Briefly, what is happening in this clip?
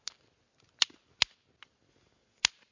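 Small wood fire on a flat stone being tended and fed kindling: loud, sharp snaps and cracks come at irregular intervals over quieter crackling.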